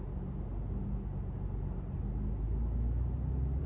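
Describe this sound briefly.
Interior of an Alexander Dennis Enviro500 Euro 5 double-decker bus running, heard from the lower deck.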